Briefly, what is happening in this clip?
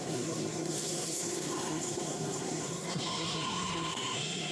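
Automatic tunnel car wash heard from inside the car: a steady hum of the wash machinery with a few held tones that shift, water spray hissing against the glass in waves, and rotating brushes and cloth strips slapping the car with several sharp knocks.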